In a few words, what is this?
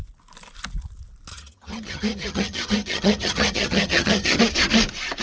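handsaw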